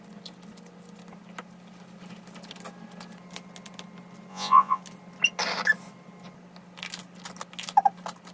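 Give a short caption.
Scattered light clicks, taps and rustles of packaging and tableware handled on a table, over a faint steady hum.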